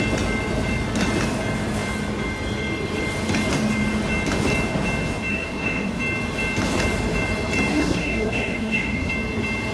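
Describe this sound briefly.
Freight cars rolling past close by, their wheels clattering steadily over the rail joints. A grade-crossing bell rings steadily over the noise.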